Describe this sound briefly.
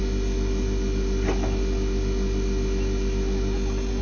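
Ice machine running with a steady electrical hum made of several low steady tones.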